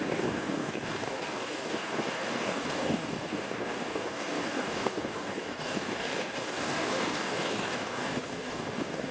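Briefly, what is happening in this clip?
Razor Ground Force electric go-kart driving steadily along an asphalt street: a continuous rough rumble of the drive and tyres on the road.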